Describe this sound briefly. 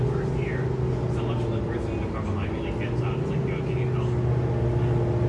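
Cabin sound of a Mercedes-Benz O530 Citaro bus under way, its OM906hLA diesel engine and Voith automatic gearbox giving a steady drone. The drone steps and bends in pitch a few times as the bus changes speed, with passengers talking over it.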